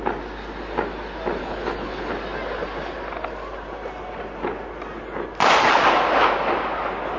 Lisbon, Portugal - New year 2016 celebrations
New year celebrations (2016), people shounting, kids yelling, motorcycle roaring, fireworks close and in the distance. Recorded in a MS stereo configuration (oktava MK012 cardioid mic + AKG CK94) into a Tascam Dr-70d.